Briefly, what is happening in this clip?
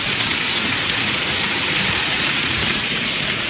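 N gauge model train running on the layout track. A steady hum with a faint high whine comes first.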